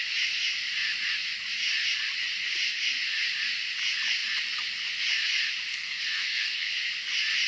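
Steady chorus of night insects, a dense high-pitched buzz that pulses gently.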